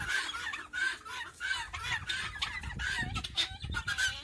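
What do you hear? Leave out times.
A mixed flock of guinea fowl and turkeys calling, with many short, rapid calls overlapping all the way through.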